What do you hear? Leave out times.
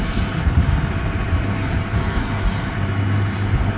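Electric hair clipper buzzing as it cuts hair over a comb, with short scratchy strokes.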